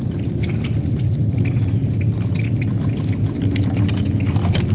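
White-tailed deer walking through dry leaves and brush: scattered light rustles and crackles over a steady low rumble.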